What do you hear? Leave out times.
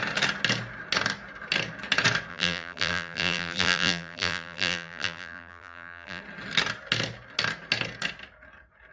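Balls rolling around the plastic funnel bowls of a toy marble run: a steady rolling rattle with many sharp clicks as they knock together and drop through the plastic tubes and tracks.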